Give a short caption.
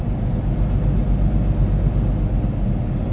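Steady low rumble of a vehicle driving at highway speed, heard from inside the cab: engine, tyre and wind noise mixed together, with a faint low hum underneath.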